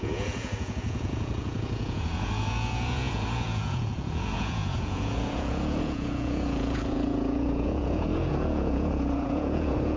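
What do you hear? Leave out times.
Dirt bike engine running as the bike is ridden over a rough trail, its revs rising and falling with the throttle.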